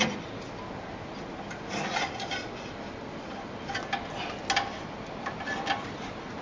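Stainless-steel auger screw and hopper parts of a powder filling machine being handled during disassembly: scattered metal clicks, knocks and scraping as the screw is worked out of the powder-caked feed tube. There are clusters of clicks about one and a half seconds in and again around three and a half to four and a half seconds in.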